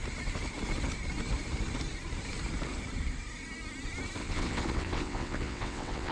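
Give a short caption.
Mountain bike descending a wet, rooty enduro trail: tyres running over roots and small drops, with a constant clatter of knocks from the chain and frame.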